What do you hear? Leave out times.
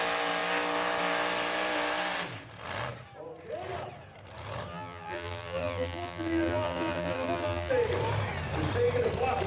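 High-powered competition pulling-tractor engine running at the sled. It idles unevenly.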